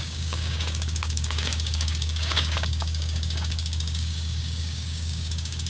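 Hanging file folders and a paper journal being handled and shifted in a bag: scattered light clicks and rustling, most of them in the first few seconds, over a steady low hum.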